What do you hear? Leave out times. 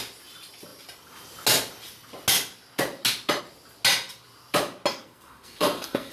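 Butcher's cleaver chopping through a goat's head on a wooden chopping block: about twenty sharp chops at an irregular pace, some single and some in quick runs of three or four.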